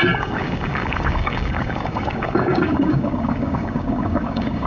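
Cast-iron cauldron lid clanks into place just after the start, then the meat and its juices bubble and crackle softly inside the covered kazan as it stews, with a few small ticks.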